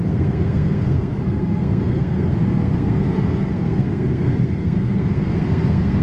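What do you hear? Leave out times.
Boeing 787 Dreamliner's Rolls-Royce Trent 1000 engines at takeoff power, heard inside the cabin over the wing: a steady, deep noise through the lift-off and initial climb.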